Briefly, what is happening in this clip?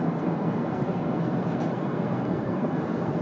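Steady cabin noise of a Boeing 777-200 airliner in flight.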